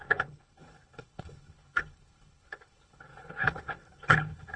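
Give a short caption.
Muffled, unclear voices mixed with frequent clicks and knocks of handling noise on a microphone, over a faint steady low hum.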